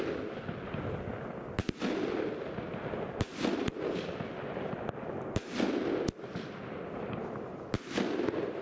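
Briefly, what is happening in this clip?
Skypaint "Blue Emotion" firework battery firing a long run of shots.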